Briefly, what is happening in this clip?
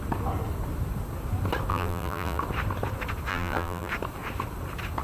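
Tennis ball struck by rackets in a rally on a hard court.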